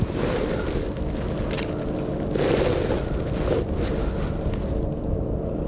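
Wind buffeting the microphone on open ice: a steady low rumble, with a few brief rustles about one and a half, two and a half and three and a half seconds in.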